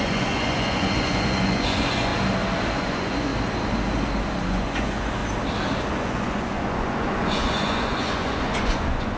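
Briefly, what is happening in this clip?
Toyohashi Railway T1000 'Hottoram' low-floor tram, driven by a Toshiba IGBT-VVVF inverter, arriving at a stop and pulling away. It gives a steady high whine over wheel-on-rail noise, with a few sharp clanks and knocks.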